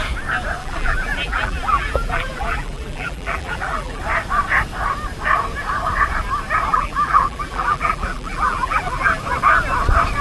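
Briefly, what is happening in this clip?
A team of sled dogs in harness yelping and whining over one another, with many short, high calls overlapping throughout. Wind rumbles on the microphone.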